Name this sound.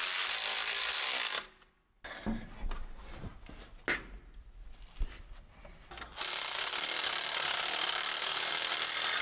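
cordless ratchet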